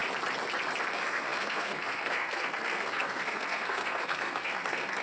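A room of people applauding steadily.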